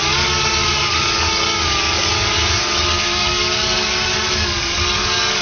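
Small quadcopter drone in flight, its propellers whining as several steady tones that shift slightly in pitch.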